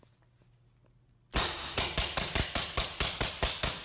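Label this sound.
pistol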